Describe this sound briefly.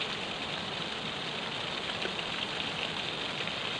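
Steady rush of flowing river water, an even hiss without change.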